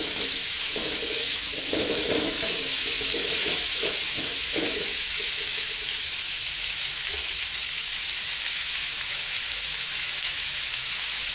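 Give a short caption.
Shredded cabbage, egg and mustard-green stalks sizzling steadily in an aluminium wok.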